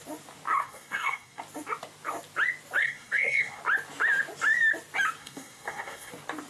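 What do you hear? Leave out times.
Newborn Springer Spaniel puppies squeaking and whimpering while they nurse.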